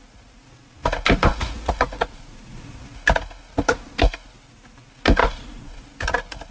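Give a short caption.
Computer keyboard typing: quick runs of keystrokes broken by short pauses.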